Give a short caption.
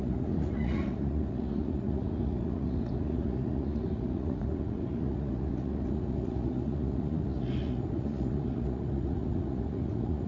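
Sydney Trains Waratah Series 2 (B-set) electric train heard from inside the carriage while running between stations: a steady low rumble.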